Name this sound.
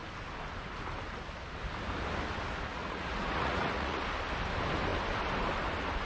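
ocean waves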